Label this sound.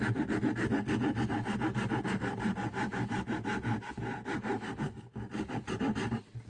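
file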